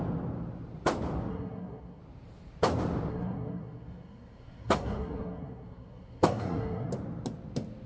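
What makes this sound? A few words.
pistol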